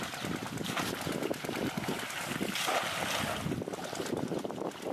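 Water splashing and sloshing in irregular strokes as a woven bamboo plunge basket is thrust down again and again into shallow muddy water, with legs wading through it.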